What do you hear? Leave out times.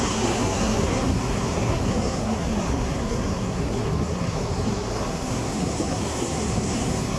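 Engine and road noise of a moving vehicle, heard from on board: a steady engine hum whose pitch drifts a little.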